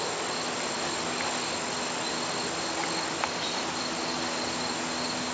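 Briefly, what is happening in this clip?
Insects trilling steadily at a high pitch over a soft hiss.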